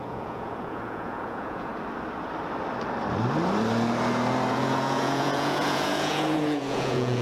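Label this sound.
car exhaust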